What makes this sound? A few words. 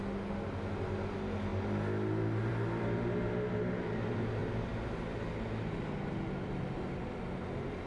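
scooter engine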